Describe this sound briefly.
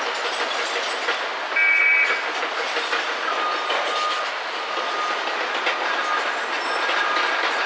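A Shinano Railway train running past, a steady noise throughout.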